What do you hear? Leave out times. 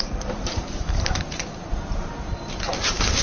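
Bead necklace of small metal balls clicking faintly as it is handled and draped.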